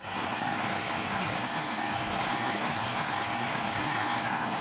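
Fire engine's diesel engine idling close by, a steady unchanging drone.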